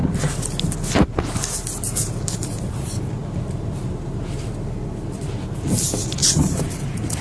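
Car idling, a steady low rumble heard from inside the cabin, with knocks and rustling from a phone being handled; the loudest knock comes about a second in.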